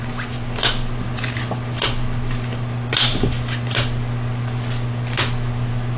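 Tarot cards snapping sharply as they are picked out of a fanned spread on a cloth-covered table: five separate snaps at uneven intervals, over a steady low hum.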